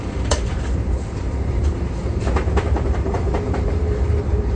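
Kitchen stovetop sounds: a steady low rumble from a skillet of sausage and vegetables cooking over a gas burner, with a faint hum and scattered light taps as spices are sprinkled into the pan.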